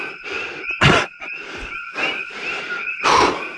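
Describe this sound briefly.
Steady two-note night chorus of coqui frogs.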